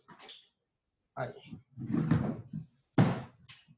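Short bursts of voices and household noise coming through a video call, each cutting off abruptly into silence, about five in a few seconds.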